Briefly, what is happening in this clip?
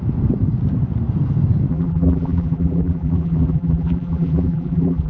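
Wind buffeting the microphone: a loud, gusty low rumble with no clear tone from the steamboat.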